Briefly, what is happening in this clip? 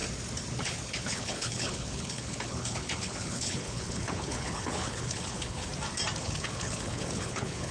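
Pan-fried dumplings sizzling and crackling in oil on a large round flat griddle, with a metal spatula scraping and clicking against the pan as it slides under them.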